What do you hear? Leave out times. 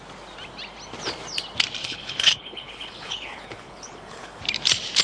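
Birds chirping: short rising calls and a few held high notes.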